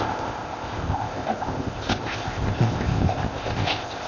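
Wind buffeting the microphone on an open boat deck, an uneven low rumble, with one sharp click about halfway through.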